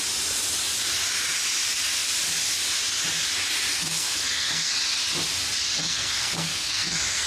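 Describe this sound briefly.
Steam locomotive starting away under load: a loud, steady hiss of steam from its open cylinder drain cocks, with exhaust chuffs that begin slow and quicken steadily as it gathers speed.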